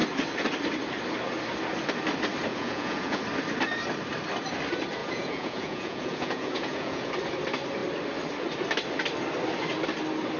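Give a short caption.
Vintage Sóller electric tram running along its track, heard from its open-sided car: a steady rumble with wheels clacking over the rail joints.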